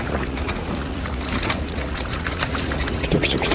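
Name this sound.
river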